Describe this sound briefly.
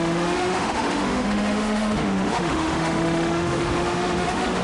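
Opel Kadett C GTE Group 2 rally car's four-cylinder engine heard from inside the cabin, running hard at high revs.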